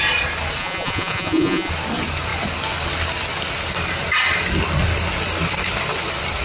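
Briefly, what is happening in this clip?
Semolina-and-potato fries deep-frying in hot oil in a kadai, a steady sizzling hiss, with a few sharp clicks and knocks.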